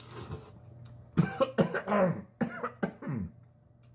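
A man coughing and clearing his throat several times in quick succession while eating, set off by hot pepper in his food. A breathy gasp comes first, then a run of short voiced coughs.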